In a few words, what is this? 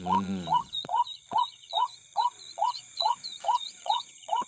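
bird chick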